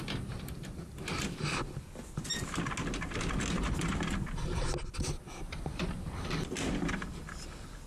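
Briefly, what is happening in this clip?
Metal clunks, knocks and rattles from a snack vending machine as its door is shut and the newly fitted door lock is worked with a key.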